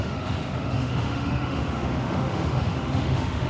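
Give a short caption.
Taiwan Railways EMU800 electric train with a steady low electrical hum while standing.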